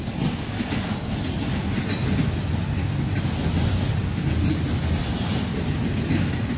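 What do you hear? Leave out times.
Double-stack intermodal freight train's well cars rolling past close by: a steady low rumble of steel wheels on the rails, with the clickety-clack of wheels over rail joints and occasional sharp clicks.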